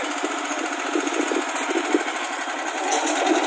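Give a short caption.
Small compact tractor's diesel engine running with a fast, even chugging rhythm.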